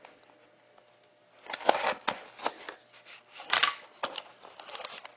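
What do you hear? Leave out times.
Hobby box of hockey trading cards being torn open and a foil card pack crinkling and tearing.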